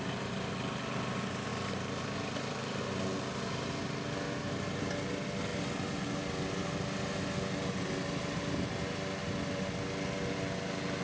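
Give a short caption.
Stiga Park front-deck ride-on mower running steadily while cutting grass: the small petrol engine holds an even pitch with the blade deck whirring, and no stop or change in revs.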